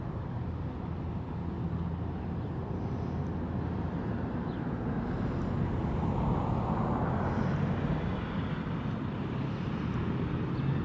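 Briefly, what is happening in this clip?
Road traffic going by, the noise swelling and fading as vehicles pass.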